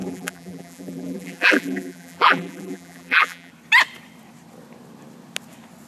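Eight-week-old puppies play-fighting: low grumbling vocal sounds, then four sharp, loud puppy barks a little under a second apart.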